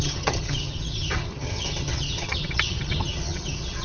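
Small birds chirping in quick, short, falling notes in the background, with a few sharp light clicks and a low steady hum underneath.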